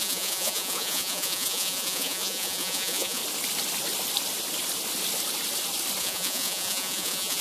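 A small trickle of water spilling off a rock face and splashing onto the stones below, running steadily.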